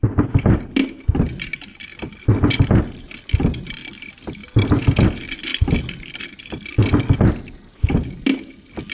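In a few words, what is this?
knocking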